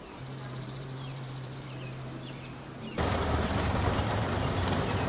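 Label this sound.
birds, rain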